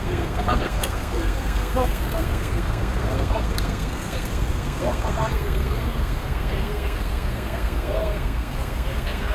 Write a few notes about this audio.
on abridge across the prinsengracht channel, traffic and people on the street. a boat crossing the bridge. international city scapes - social ambiences and topographic field recordings